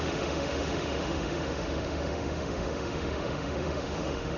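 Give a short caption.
John Deere 9500 combine harvester running steadily, a drone with a held hum and whine.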